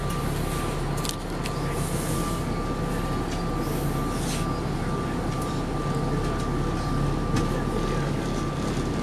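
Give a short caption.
Articulated transit bus's diesel engine running at a standstill, heard from inside the cabin as a steady low hum with a thin, steady high whine over it.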